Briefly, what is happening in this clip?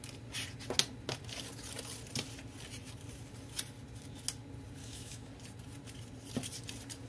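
Paper and craft tools being handled at a work table: scattered light clicks, taps and paper rustles.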